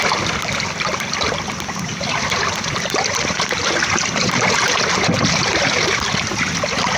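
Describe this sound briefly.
Shallow seawater lapping and splashing, with small splashes close by, against the hull of a wooden outrigger boat.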